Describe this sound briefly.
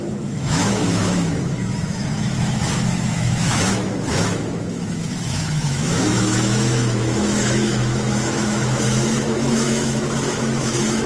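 Monster truck engines revving hard and easing off.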